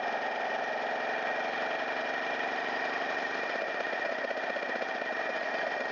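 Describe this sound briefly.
Engine of the vehicle carrying the camera, running steadily while it drives along a road, with a steady high whine over the engine note.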